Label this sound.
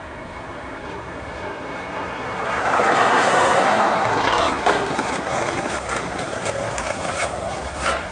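skateboard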